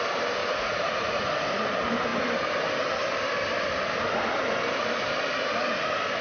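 A steady, loud whirring hiss of a small high-revving motor, holding an even pitch with no rises or falls.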